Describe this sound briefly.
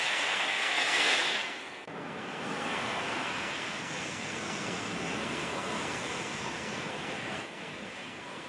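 TGV Duplex high-speed trains passing.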